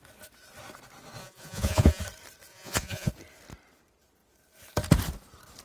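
A wooden 4x4 block being handled and lifted out from against straw bales: straw rustling and crackling, with three heavier knocks of the wood about one and a half, two and a half and four and a half seconds in.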